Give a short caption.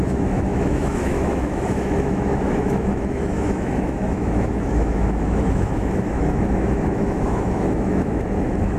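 Steady low rumble of a car driving on a city road: tyre and engine noise.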